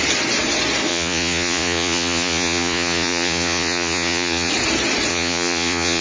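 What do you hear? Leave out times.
Heavy hail and rain pelting wet pavement, a steady dense hiss with no let-up.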